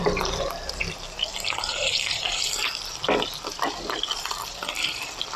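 Butter and chopped green onions frying in a nonstick frying pan: a faint sizzle with many small scattered pops and crackles, and one sharper click about three seconds in.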